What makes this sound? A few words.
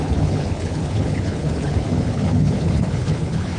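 rumble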